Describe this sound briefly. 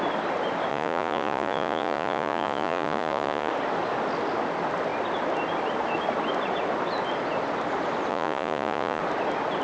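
Shallow river water running steadily over stones, with a small bird's quick, high chirps in three short spells.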